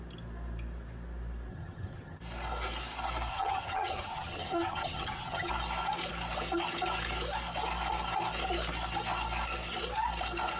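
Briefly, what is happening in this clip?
A wooden spoon stirring sugar and water in a stainless steel pot.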